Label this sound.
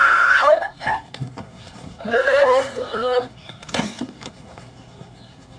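scream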